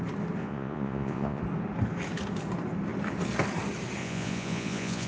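Kitchen tap running into a stainless steel sink as romaine lettuce leaves are rinsed under it. The water starts about halfway through and runs steadily after that.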